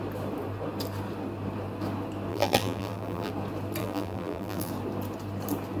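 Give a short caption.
Close wet slurping and chewing of thick noodles in spicy papaya salad.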